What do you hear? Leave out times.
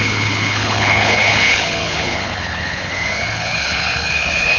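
Electric RC airplane's brushless outrunner motor turning a 12x6 propeller.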